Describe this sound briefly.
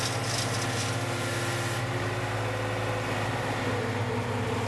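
Skid steer engine running steadily while it powers a Sweepster hopper broom, sweeping gravel off asphalt, with a steady hiss over the engine.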